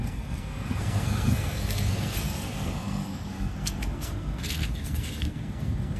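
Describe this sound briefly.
Street traffic: a vehicle engine running with a steady low hum, with scattered light clicks over it.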